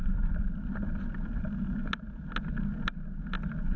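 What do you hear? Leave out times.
Mountain bike ridden along a trail: a steady low rumble of tyres and wind on the microphone.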